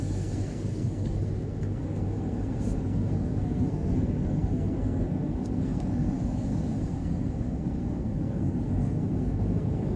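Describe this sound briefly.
Steady low rumble of a car's engine and tyres on the road, heard from inside the cabin while driving at cruising speed.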